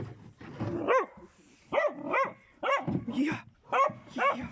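Puppy barking repeatedly: about seven short, high, arching barks, starting about half a second in. They come in a play bow and read as play barks inviting play.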